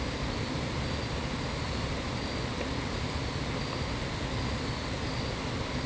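Steady outdoor background noise, a low rumble with hiss, and a faint high-pitched tone pulsing about once a second.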